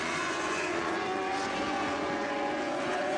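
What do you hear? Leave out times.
Several lightning sprint cars racing together on a dirt track, their engines running hard. The engines overlap in a continuous drone whose pitches rise and fall as the cars go through the turns.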